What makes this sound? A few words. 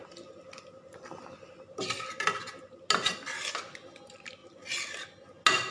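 spoon and pan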